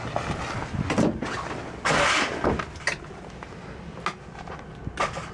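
Scattered knocks and clicks inside an airliner cabin, the loudest a short scraping burst about one and a half seconds in, over a low steady hum.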